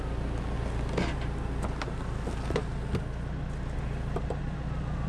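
Backhoe engine running steadily under load, with a few scattered knocks and clanks.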